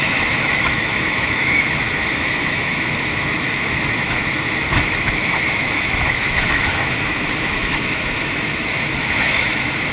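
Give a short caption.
Steady rush of air over a glider's canopy and airframe in flight: an even hiss with no engine, and a few faint clicks scattered through it.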